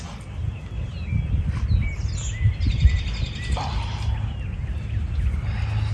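A Belgian Malinois tugging on a tug toy with its handler: low, rumbling noise with irregular pulses and scuffling. There is one sharp click right at the start and a few faint, short high chirps in the middle.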